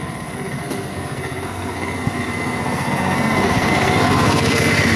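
Auto-rickshaw engine running as the three-wheeler drives up and passes close by, getting steadily louder and loudest near the end.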